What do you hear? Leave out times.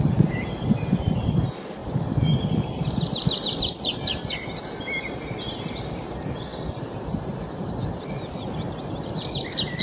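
A pipit singing from a perch.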